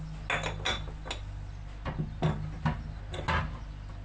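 Small metal spoon clinking and tapping against dishes and containers while spices are measured out: about seven separate light knocks, the loudest near the end.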